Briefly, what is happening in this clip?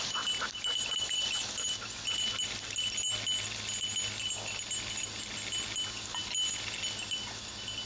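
Hunting dog working through dry scrub.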